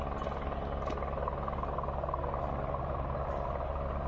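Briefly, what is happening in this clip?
Helicopter running steadily, a continuous low drone with a hum underneath.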